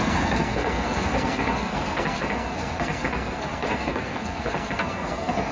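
A Metro-North commuter train rolling past, its wheels clacking rhythmically over the rail joints above a steady rumble of wheels on rail.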